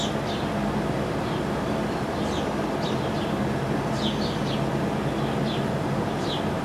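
House sparrows chirping, about ten short, high chirps scattered singly and in small clusters, as a fledgling begs to be fed. A steady low mechanical hum runs underneath.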